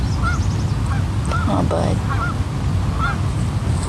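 Geese honking faintly, short calls coming about once a second, with a brief louder sound about two seconds in, over a steady low outdoor rumble.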